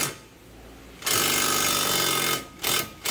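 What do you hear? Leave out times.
Cordless impact wrench hammering on a car's wheel hub nut in bursts.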